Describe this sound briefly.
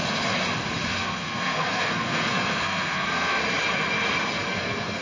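Airbus A320-family twinjet airliner's engines during the landing roll, a roar with a whining fan tone.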